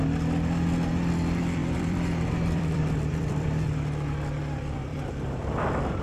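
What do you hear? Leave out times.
Loncin XWolf 300 ATV engine running while riding.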